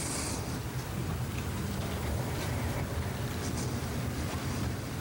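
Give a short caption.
Opening of a video trailer's soundtrack played over room loudspeakers.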